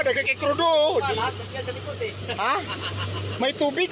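An outboard motor running at speed, a steady low drone under excited voices and shouts, with a rising whoop about two and a half seconds in. The drone drops away briefly near the end.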